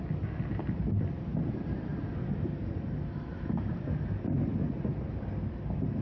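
Distant New Year fireworks going off: a string of dull booms and pops over a low rumble, the loudest a little under four and a half seconds in.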